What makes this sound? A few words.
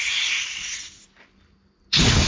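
compressed air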